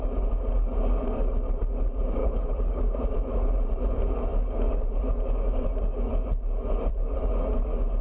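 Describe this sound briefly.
Steady wind rush and road noise on a bike-mounted camera's microphone as a road bike rolls along at speed, with a deep rumble underneath.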